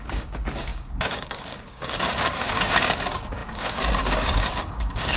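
Gravel crunching and grinding under the small wheels of a floor jack being pushed with a heavy Dana 60 front axle on it, with a steady stream of small clicks and scrapes.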